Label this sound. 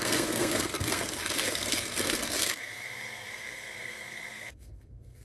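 kitchen utensils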